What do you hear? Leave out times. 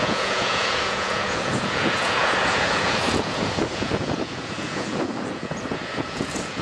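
Airbus A330-243's two Rolls-Royce Trent 700 turbofans at taxi power: a steady jet whine over a continuous rushing noise as the airliner taxis past.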